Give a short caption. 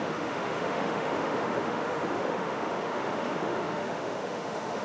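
Sea waves washing onto a shore.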